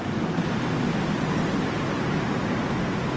Monophonic's Capture of Rain in Paris with a lot of circulation cars/bus/etc...